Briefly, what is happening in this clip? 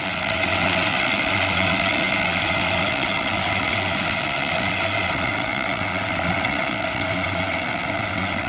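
Kubota DC-70 Plus combine harvester running steadily while harvesting rice: its diesel engine and threshing gear make a continuous drone with a regular low throb.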